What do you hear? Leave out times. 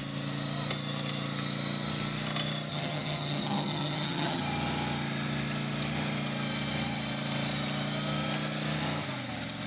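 Side-by-side UTV's engine running hard at high revs as it pushes through deep mud.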